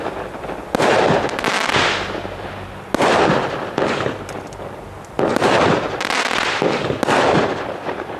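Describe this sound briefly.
Fireworks cake from the Vulcan Soul Crushers assortment firing shot after shot.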